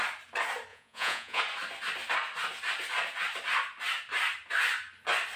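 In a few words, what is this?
floor scrubbing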